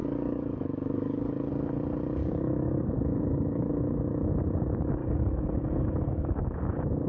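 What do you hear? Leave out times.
SWM RS500R enduro motorcycle's single-cylinder four-stroke engine running continuously under a riding load, its note rising and falling as the throttle is worked.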